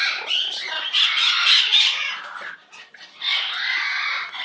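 Pet conure making harsh, squeaky squawking calls, with a short break about three seconds in before the calling starts again.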